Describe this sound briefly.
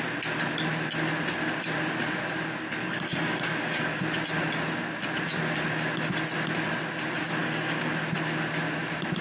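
Sharp clicks at an uneven pace from someone working a computer, over a steady low hum.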